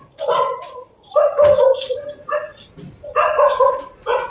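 A dog barking repeatedly, a string of short barks about one or two a second with brief pauses between them.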